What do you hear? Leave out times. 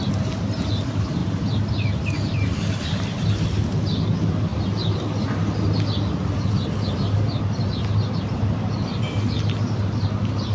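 Small birds chirping in many short, quick, irregular high calls over a steady low hum.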